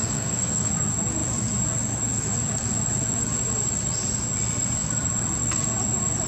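Steady outdoor ambience: a continuous high-pitched insect drone over a steady low rumble, with a few faint ticks.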